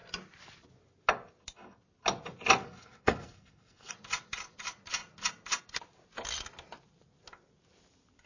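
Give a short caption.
Hand ratchet clicking as it turns the hub bearing bolts on a Chevy Silverado's front steering knuckle.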